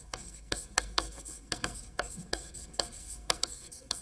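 Chalk writing on a chalkboard: a run of sharp, irregular taps and short scratches, several a second, as the letters are formed.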